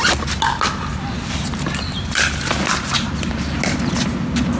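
Pickleball rally: a paddle hitting a hard plastic pickleball with a sharp pop, about five times at uneven intervals, the loudest pairs close together about a second in and between two and three seconds in.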